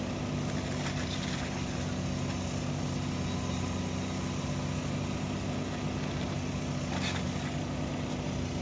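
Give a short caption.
Heavy demolition machine's engine running steadily, with a few sharp knocks spread through it.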